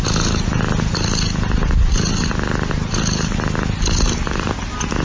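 Domestic cat purring steadily, in rapid fine pulses that swell and ease about once a second with its breathing.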